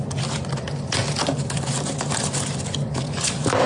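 Cardboard box being cut and pried open with a hand tool: scattered clicks, scrapes and crinkles of cardboard, with one sharper knock a little past three seconds in.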